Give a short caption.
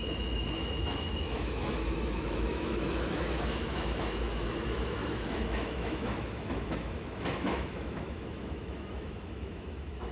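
New York City subway trains running through an underground station: a heavy rumble of wheels on rail with a high, steady electric-motor whine that steps up in pitch.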